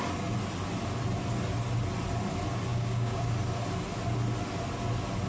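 Steady low mechanical hum with a faint even hiss above it, unchanging throughout.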